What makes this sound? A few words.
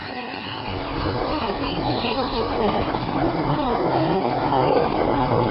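ambient noise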